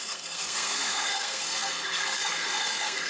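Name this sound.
wood lathe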